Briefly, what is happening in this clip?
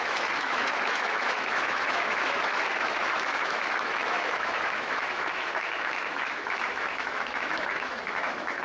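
Crowd applauding.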